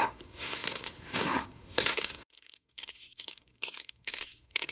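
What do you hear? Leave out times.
Thick slime squished and pressed under the fingers, with soft irregular squelches.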